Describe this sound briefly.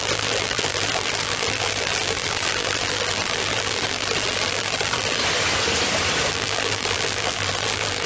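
Steady rushing of a creek and waterfall spilling down a rocky gorge, with a few faint high chirps.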